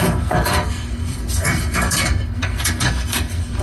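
Irregular small metallic clicks and scrapes as a mounting screw for a new bake element is fitted by hand into the back wall of a Whirlpool range's oven cavity.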